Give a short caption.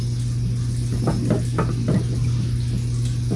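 Irregular clattering knocks from a dog scrabbling to get at a gopher, over a steady low hum.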